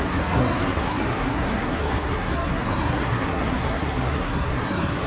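Short, high chirps in twos and threes about every two seconds, over a steady low rumble.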